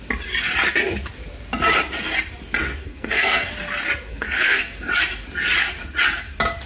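A utensil scraping and stirring tripe fry around a pan in short, irregular strokes, roughly two a second. The tripe is nearly dry and well browned at this point in the frying.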